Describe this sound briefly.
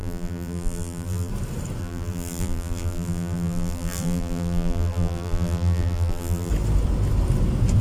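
Low, steady rumble of vehicle engines and road noise moving through city traffic.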